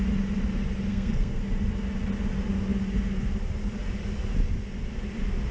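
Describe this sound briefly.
Wind rushing over the microphone and tyre hum from a mountain bike rolling along a paved road. The hum holds steady.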